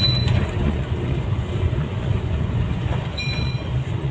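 Car cabin noise while driving: a steady low rumble of engine and road.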